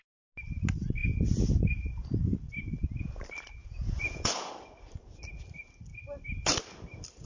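Two shotgun shots about two seconds apart, the first louder with a short echo, over low rustling of reeds and handling. A bird chirps again and again in the background.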